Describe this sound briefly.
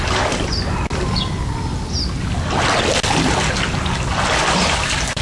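Water splashing and sloshing in a swimming pool, in several irregular bursts.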